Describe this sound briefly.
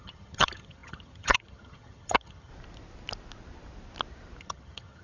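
Small lake waves slapping against a camera held at the water surface.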